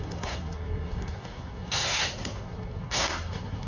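Clear plastic garment wrapping crinkling as it is handled: two short rustles about a second apart in the second half.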